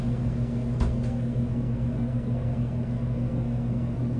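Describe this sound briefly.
Solaris Urbino 12 city bus's diesel engine running under way.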